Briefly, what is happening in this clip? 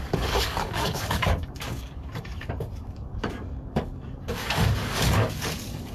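Clunks and knocks with stretches of rustling as the steel jack, spare tire, foam spare-tire tray and felt padding are unbolted and lifted out of a car trunk by hand.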